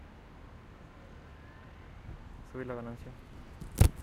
Ambience of city at night from the window